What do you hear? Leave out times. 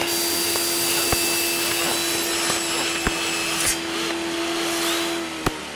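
Woodworking noise: a tool runs with a steady hum over rubbing, sawing-like noise on wood, with scattered sharp knocks.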